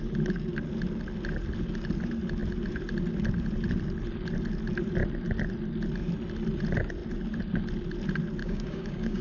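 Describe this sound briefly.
Mountain bike rolling along a dirt singletrack, heard from a handlebar-mounted camera: a steady rolling noise from the knobby tyres, with frequent clicks and rattles as the bike jolts over bumps.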